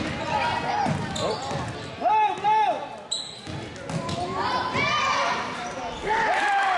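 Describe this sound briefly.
A basketball bouncing on a gym's hardwood floor during a youth game, with spectators calling out in the echoing hall.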